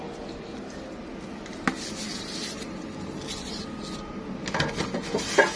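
A round metal tin and its lid being handled: a single sharp click about one and a half seconds in, light rustling, then a run of small knocks and clicks near the end, the last one the loudest.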